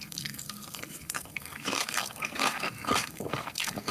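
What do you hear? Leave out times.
Close-miked eating sounds: kongguksu (soy-milk noodles) slurped up from the bowl and chewed, with many wet mouth clicks and smacks. A few longer slurps stand out.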